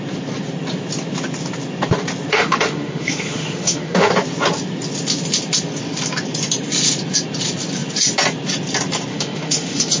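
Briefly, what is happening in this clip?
Scattered clicks and knocks of things being handled, with a burst of louder clatter.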